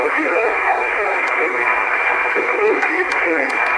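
A voice reading aviation weather on the Trenton Volmet shortwave broadcast, received in upper sideband. It sounds thin and muffled under steady radio static.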